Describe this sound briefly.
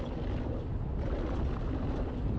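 Mountain bike riding down a rocky dirt trail, recorded by a GoPro Hero 8 on the bike or rider: wind buffets the microphone over a steady clatter of tyres on loose stones and the bike rattling.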